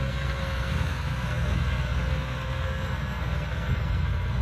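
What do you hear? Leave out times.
Massey Ferguson 290 tractor's four-cylinder diesel engine running steadily under load while pulling a tillage implement through dry soil, with a wavering whine on top of the engine drone.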